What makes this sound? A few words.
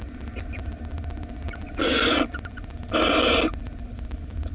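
barn owl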